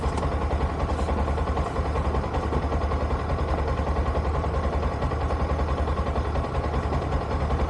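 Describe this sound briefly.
Motorcycle engine idling steadily.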